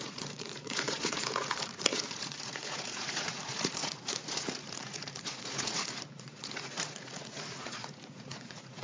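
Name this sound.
plastic bag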